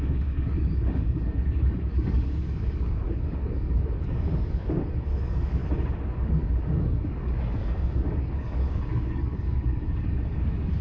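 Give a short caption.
Steady low rumble of a TGV Duplex high-speed train running, heard from inside the passenger cabin, with a faint high whine that drifts slightly in pitch.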